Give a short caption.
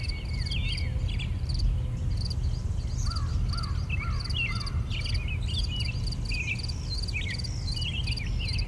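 Insects chirping in a steady, even pulse, with many short bird chirps scattered over it and a low background rumble.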